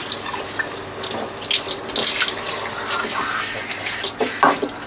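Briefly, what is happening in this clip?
Kitchen sink sprayer running water over a wet Persian cat in the sink, splashing with small drips and clicks.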